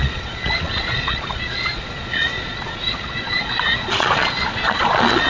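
Water swishing and splashing as people wade through thigh-deep muddy water, with louder splashes about four and five seconds in.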